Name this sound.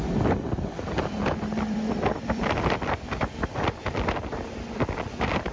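motorboat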